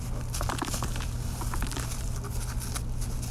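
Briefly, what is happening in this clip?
Hands crumbling and rubbing dry, chalky reformed blocks of grit and powder: gritty crunching with loose grains pattering down and scattered sharp snaps as pieces break. A steady low hum runs underneath.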